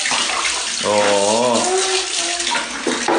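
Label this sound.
bathtub tap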